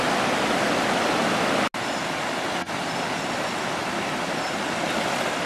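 Steady rushing of a fast-flowing, muddy river in spate, an even water noise that drops out for an instant twice, about two and three seconds in.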